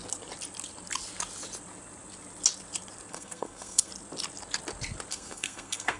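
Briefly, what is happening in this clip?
Close-up eating sounds: biting and chewing on a chicken leg piece, with many scattered wet clicks and smacks, and fingers mixing rice on a steel plate.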